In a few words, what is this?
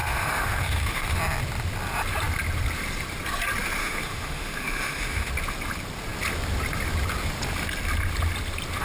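kayak paddle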